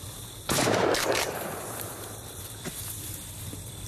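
A single shotgun shot fired at mourning doves in flight, about a second in: one sharp blast with a short ringing tail.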